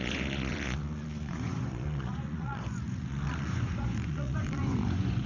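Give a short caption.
230cc dirt bikes racing on a motocross track, their single-cylinder engines revving up and down through the gears as they pass, with the pitch rising and falling again and again.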